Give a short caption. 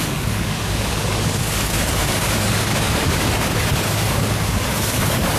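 Small waves breaking and washing up a pebbly beach, swelling and easing, with wind buffeting the microphone.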